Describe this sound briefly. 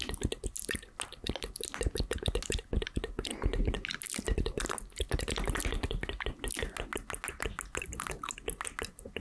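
Close-up wet mouth sounds: a dense, fast run of clicks and smacks right at the microphone.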